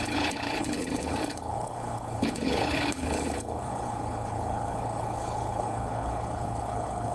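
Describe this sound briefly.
MIG welder tacking a steel repair patch onto a VW T4 Transporter's step sill.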